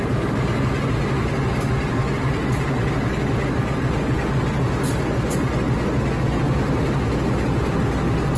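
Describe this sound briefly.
KAI diesel-electric locomotive's engine running loud and steady at close range as the locomotive moves slowly past.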